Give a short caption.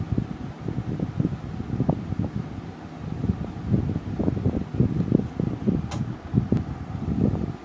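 Air from a running fan buffeting the microphone: a continuous low, uneven rumble.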